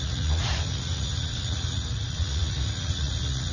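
Steady low hum with a hiss over it, and one faint short rustle about half a second in.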